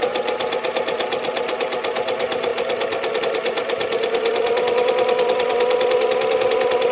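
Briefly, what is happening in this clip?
Singer 500A slant-needle sewing machine stitching a flat felled seam: the motor hums under a fast, even run of needle-and-feed clicks.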